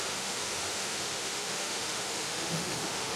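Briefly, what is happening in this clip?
High-pressure water spray from a pressure washer, a steady hiss of water jetting and splashing against the combine's sheet metal, with a steady low hum underneath.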